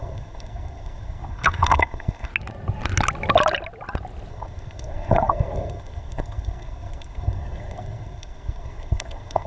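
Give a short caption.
Underwater sound through a GoPro housing: muffled water sloshing and gurgling around the camera, with scattered sharp clicks and knocks.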